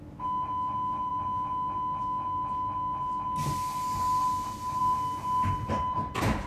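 Hamburg DT4 metro train's door-closing warning: a steady high beep with a fast pulse, about five a second. About halfway a hiss of air joins it, and near the end the doors shut with a loud clatter.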